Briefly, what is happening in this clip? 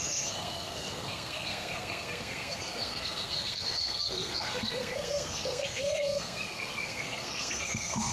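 Forest bird chorus: many small birds chirping and calling.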